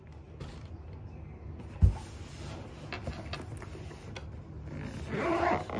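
A padded fabric laptop bag handled on a wooden desk: a dull thump about two seconds in as it is set down, then cloth rustling and a zipper-like rasp near the end.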